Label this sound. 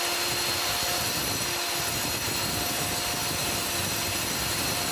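core drill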